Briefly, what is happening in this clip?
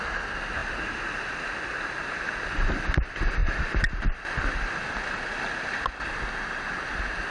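Mountain river rapids: whitewater churning over boulders in a steady rush of noise.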